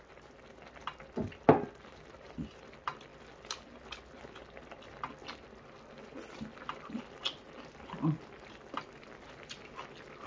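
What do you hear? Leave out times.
Mukbang eating sounds: metal chopsticks clicking against bowls and side dishes, with soft chewing of braised kimchi and pork, as many small scattered clicks.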